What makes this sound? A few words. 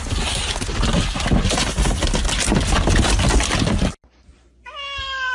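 cat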